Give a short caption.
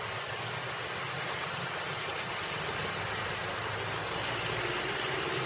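Water splashing steadily over a boulder fountain, mixed with the low rumble of road traffic.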